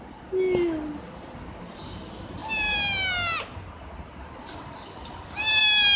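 Young kitten meowing twice, each call about a second long and falling in pitch, the second louder. A brief lower-pitched sound comes just before, about half a second in.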